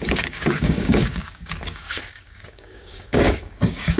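Soft handling noises, then a loud thump about three and a half seconds in and a sharper knock just before the end.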